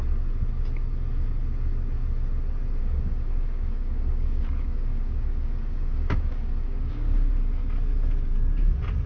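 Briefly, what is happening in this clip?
VDL Futura coach's diesel engine and road rumble heard from inside the cab while driving.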